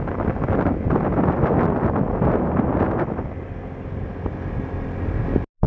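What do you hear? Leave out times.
Wind buffeting the microphone of a moving vehicle, mixed with road rumble.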